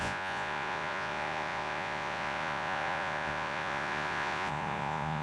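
Fire apparatus running on scene: a whine of several steady tones that slowly drops in pitch. About four seconds in it gives way abruptly to a lower, steady engine hum.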